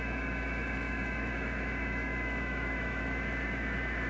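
Xiegu G90 HF transceiver's loudspeaker playing received audio on the 20 m FT8 frequency: steady band noise with several steady FT8 data tones, over a low hum.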